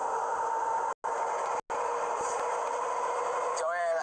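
Steady road and engine noise inside a Ford truck's cabin at highway speed, about 70 mph, with a constant hum. The sound cuts out completely twice for a split second, about a second in and again a little later.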